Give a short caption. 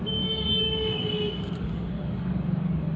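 Steady low hum of a vehicle.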